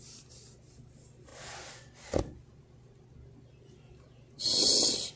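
Handling noise from plush puppets and a hand moving close to the phone's microphone: a soft rustle about one and a half seconds in, a sharp click half a second later, and a louder scraping rub near the end.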